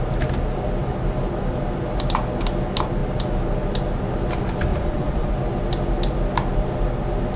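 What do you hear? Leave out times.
Computer keyboard keys and mouse buttons clicking sparsely, about a dozen short clicks, some in quick pairs, over a steady low hum.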